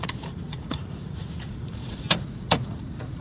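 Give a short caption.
Sharp clicks and knocks of plastic dashboard trim being fitted back and screwed in under a vehicle's dashboard.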